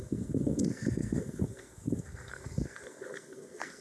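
Footsteps crunching on gravel, dying down about three seconds in.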